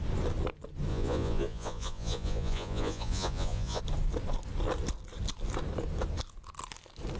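Close-up eating sounds of biting and chewing golden crumb-coated balls: a dense run of sharp crackling bites, with a short lull about six seconds in.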